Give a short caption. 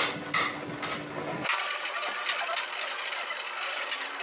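Light clicks and ticks of a hand screwdriver driving the screws of a motorcycle handlebar switch housing.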